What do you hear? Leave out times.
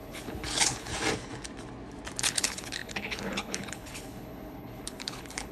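Foil wrappers of Court Kings basketball card packs crinkling as they are handled, with scissors snipping them open: irregular rustles and short crackles.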